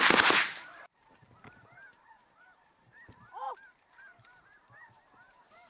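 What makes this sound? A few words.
shotgun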